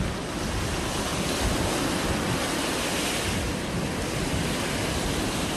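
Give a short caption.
Small sea waves breaking and washing up a sandy shore around rocks.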